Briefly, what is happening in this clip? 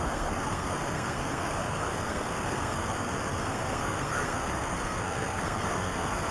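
Mountain waterfall (the Aatsy waterfall) pouring into a gorge, its water falling onto rocks in a steady, unbroken rush.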